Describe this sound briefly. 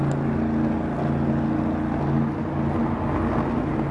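Jurassic Attack monster truck's supercharged V8 engine running under throttle as the truck drives and tips onto two wheels.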